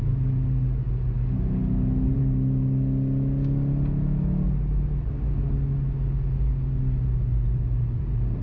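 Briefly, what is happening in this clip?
VW Golf 7.5 GTI TCR's turbocharged 2.0-litre four-cylinder engine under hard acceleration, heard from inside the cabin, with steady road and tyre rumble beneath.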